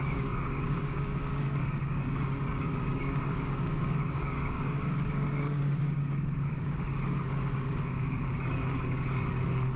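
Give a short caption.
Sport motorcycle's engine running at cruising speed, with wind rushing over the microphone.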